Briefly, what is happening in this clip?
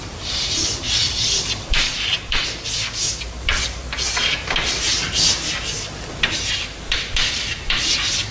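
Chalk writing on a blackboard: short scratchy strokes broken by sharp taps as the chalk strikes the board.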